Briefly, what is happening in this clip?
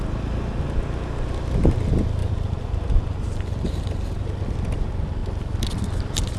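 Small motorbike engine running steadily as it rides along a bumpy dirt and gravel track.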